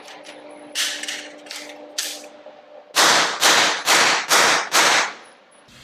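Suppressed 9mm B&T APC9 carbine. The echo of a shot dies away at the start, then come a few lighter clacks from the gun being handled, then five suppressed shots in quick semi-automatic succession, about two a second, echoing in the indoor range.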